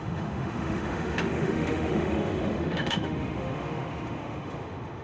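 A vehicle passing on the road, its noise swelling and then fading. Two sharp clicks come about one and a half seconds and three seconds in.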